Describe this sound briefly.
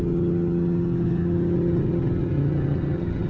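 Honda VFR750 (RC36) 90-degree V4 engine through a modified original muffler, heard onboard while riding. The engine note climbs and falls several times, with sudden jumps in pitch at the gear changes.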